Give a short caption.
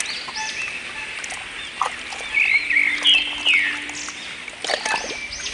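Water splashing and sloshing as a plastic toy auto rickshaw is pushed by hand through a muddy puddle, with birds chirping in short repeated phrases.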